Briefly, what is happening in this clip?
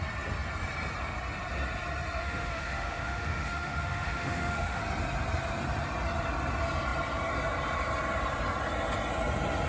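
A4 Pacific steam locomotive 60007 Sir Nigel Gresley and its coaches running over a bridge, a continuous train noise that grows steadily louder as it approaches.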